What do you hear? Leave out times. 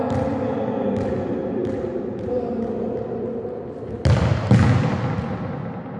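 A football striking and bouncing on a hard indoor futsal court, each hit echoing round the hall.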